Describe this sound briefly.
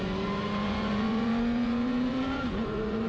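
Suzuki GSX-R 1000's inline-four engine running under way, its note rising and falling gently several times as the throttle is opened and eased through a run of bends.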